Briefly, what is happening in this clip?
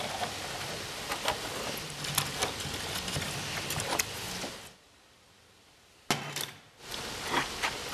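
Light handling sounds: scattered small clicks and taps as an aluminium gearbox housing and a sheet of gasket material are handled.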